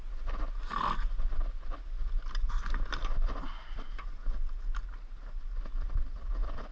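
Shoes and gloved hands scraping and knocking on old slate roof tiles while climbing across a roof, in irregular strokes with a louder scrape about half a second in. Wind rumbles on the microphone underneath.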